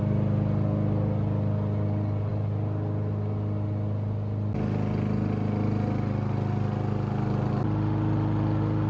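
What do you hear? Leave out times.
Craftsman M230 walk-behind mower's 163 cc Briggs & Stratton engine running steadily under load while mowing grass. Its tone changes abruptly a few times, at cuts between recordings.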